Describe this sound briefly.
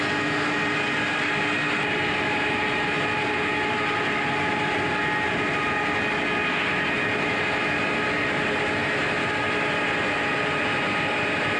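Wood pellet production line running under load: electric motors, fans and the pellet mill make a loud, steady mechanical din with several steady whining tones over it.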